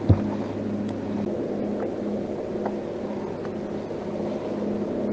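Steady mechanical hum of a small electric motor, with a soft knock about half a second in and a few faint ticks.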